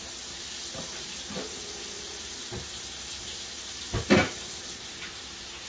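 Kitchen sink tap running while hands are washed under it. A few light knocks, with a louder double knock about four seconds in.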